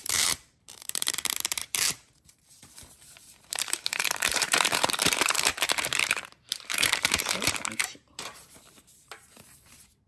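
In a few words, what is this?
plastic wrapper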